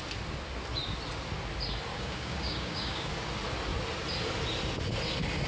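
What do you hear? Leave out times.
Small bird chirping over and over in short high chirps, often in pairs, over a steady low rumble of street noise.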